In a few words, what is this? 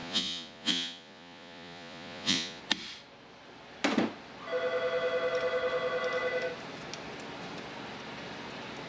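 slide hammer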